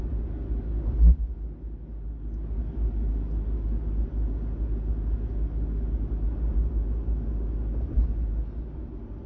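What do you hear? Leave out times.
Steady low rumble of a car's road and engine noise while driving in traffic, with a few short thumps.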